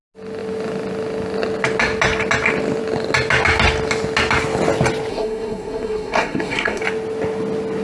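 A cat's paw, claws and a small object clicking and tapping on a glass tabletop, in an irregular run of sharp taps and then a few more later, over a steady low hum.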